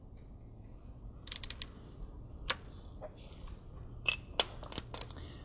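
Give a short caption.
Small hand ratchet with a 4 mm Allen bit clicking as it loosens the small hex bolts holding an engine's crankshaft position sensor.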